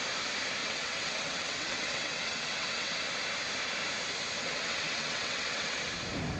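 Steam locomotive letting off steam in a loud, steady hiss, which fades near the end.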